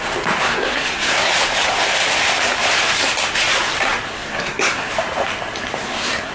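Crackly rustling of a paper napkin being handled, with a sharp click about half a second in and scattered small clicks and ticks after it.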